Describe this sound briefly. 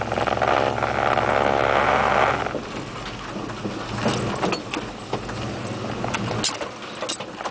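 Lifted GM four-wheel-drive pickup's engine running, heard inside the cab, with short clatters and knocks from the cab as it crawls over rough trail.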